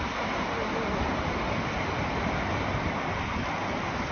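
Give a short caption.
Steady rush of the Ara Waterfall, a man-made waterfall, pouring down over the rocks into the canal, with uneven gusts of wind on the microphone.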